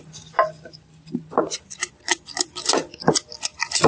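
A knife splitting a short length of bamboo into thin slats, with a run of sharp, irregular cracks and knocks, about one or two a second, as the blade is forced down the grain.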